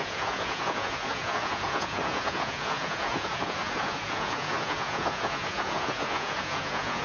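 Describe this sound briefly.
Rain falling steadily on tree foliage, a dense hiss made of countless drop ticks.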